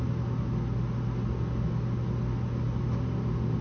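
Steady low hum with a faint even background hiss, unchanging throughout; no distinct events.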